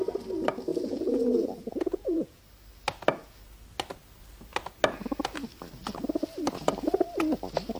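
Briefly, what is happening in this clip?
Pigeons cooing.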